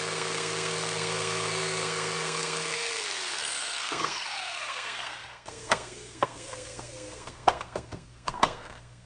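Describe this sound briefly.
Corded jigsaw cutting a sheet of eighth-inch textured plastic, in two runs.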